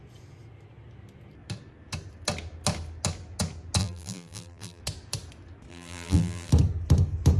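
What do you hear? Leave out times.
Claw hammer tapping a small nail into the wooden fork of a slingshot made from a paintbrush handle, pinning its rubber tubing.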